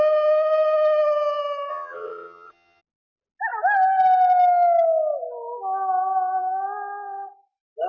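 Wolf howling: three long howls with short silent gaps between them, each opening with a quick upward slide and then held. The second howl slides down and breaks to a lower pitch before stopping, and the third begins near the end.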